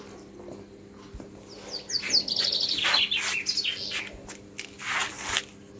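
A small songbird singing: a quick run of high, falling chirps about one and a half seconds in, then a few more chirps near the end, over a faint steady low hum.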